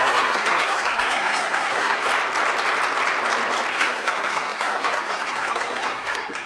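Audience applauding in welcome, the clapping thinning out and dying away over the last couple of seconds.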